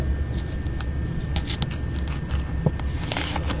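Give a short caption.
Light handling noises of trading cards and their plastic holders and packaging: scattered soft clicks and rustles.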